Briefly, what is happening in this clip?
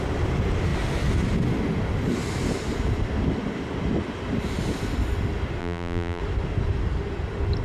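ER2T electric multiple unit approaching on the rails, a continuous rumble of wheels on track with a few passing swells of hiss.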